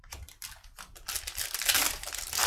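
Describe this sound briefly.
Foil wrapper of a Panini Prizm football card pack crinkling and tearing open by hand.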